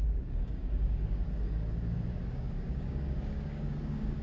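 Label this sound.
car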